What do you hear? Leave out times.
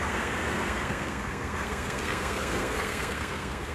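Small sea waves washing and breaking over shoreline rocks.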